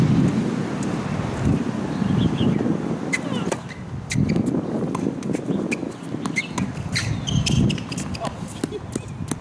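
Wind buffeting the microphone with an uneven low rumble, broken by scattered sharp ticks and knocks from tennis play.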